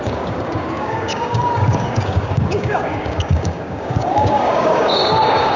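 A handball bouncing on the hard court floor as it is dribbled, a run of dull thuds through the middle, with players' shouts on court.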